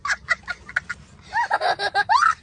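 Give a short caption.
Young child laughing hard in rapid, high-pitched cackles.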